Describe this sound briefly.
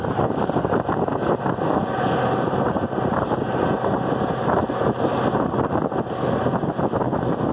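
Farmall diesel tractor engine running steadily as it tows a baler along the road, mixed with wind rushing over the microphone.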